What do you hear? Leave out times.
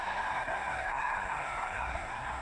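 A person's long, faint exhale during a kneeling side bend in a Pilates exercise.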